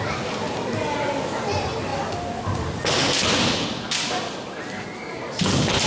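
Kendo bout in a wooden-floored gym: a loud burst of kiai shouting and impact noise about halfway through, then a heavy stamping thud of a fencer's foot on the wooden floor together with another shout near the end.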